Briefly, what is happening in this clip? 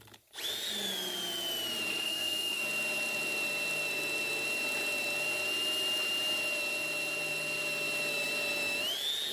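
Milwaukee M12 FPD brushless hammer drill boring a 35 mm multi-purpose hole saw into softwood. A few short trigger blips come first.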